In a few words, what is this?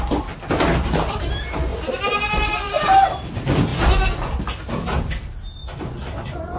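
goat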